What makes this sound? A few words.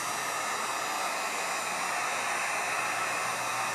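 heat gun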